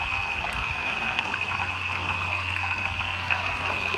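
Water trickling steadily from bamboo spouts into a shrine's purification basin (temizuya), with water pouring back from a wooden ladle near the end.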